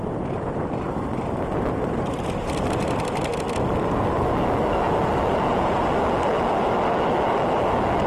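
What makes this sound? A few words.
train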